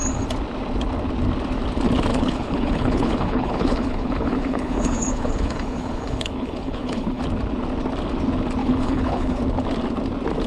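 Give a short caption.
Mountain bike descending a rocky dirt track: a steady rumble and rush of tyres on dirt and gravel, with frequent rattling knocks as the bike goes over bumps.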